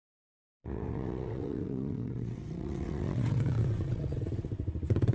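Suzuki sport motorcycle engine revving while the bike is held up in a wheelie, its pitch rising and falling. It starts suddenly about half a second in, and near the end it breaks into fast, uneven pulsing.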